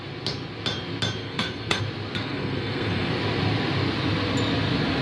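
Blacksmith's hammer striking a punch into a red-hot steel bar on the anvil, six quick ringing blows about three a second, stopping about two and a half seconds in. This is the first stage of punching the nail hole: driving a divot into one side of the hot bar. Steady background noise runs underneath.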